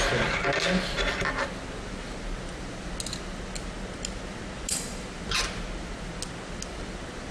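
Small metal tools clinking against the fuel cell's metal bolts and fittings while its screws are tightened with an Allen key. A brief clatter of clicks opens, then single light clicks come now and then, the sharpest about four and a half seconds in.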